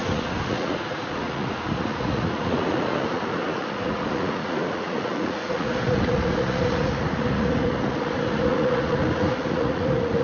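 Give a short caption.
Jet engines of a departing Airbus A320-family airliner climbing out after takeoff.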